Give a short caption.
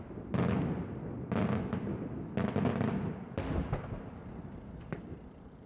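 Daytime aerial fireworks by La Tirrena Fireworks: rapid volleys of loud bangs from shells bursting overhead, in several rounds separated by brief lulls.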